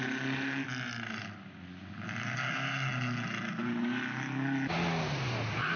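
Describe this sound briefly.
A series of rally cars, among them a Mitsubishi Lancer Evolution and Opel Kadett coupés, driven hard on a tarmac stage. The engines rev up and drop repeatedly through the gear changes, with tyre squeal. The sound changes abruptly several times as one car gives way to the next.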